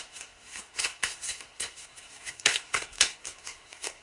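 A deck of tarot cards shuffled by hand, the cards slapping and flicking against each other in a quick, uneven run of several clicks a second, loudest a little past halfway.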